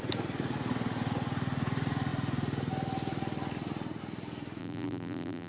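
A faint engine hum with rapid even pulsing. It swells about a second in and fades toward the end. There is a single sharp click near the start.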